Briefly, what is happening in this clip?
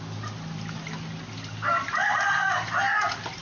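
Fish pieces being washed by hand in a metal basin of water, with small splashes and drips throughout.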